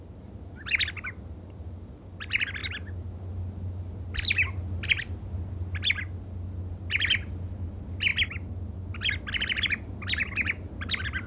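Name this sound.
chirps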